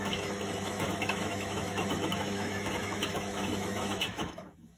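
Indesit front-loading washing machine running with a steady hum and light clatter, then dying away to near silence a little after four seconds in.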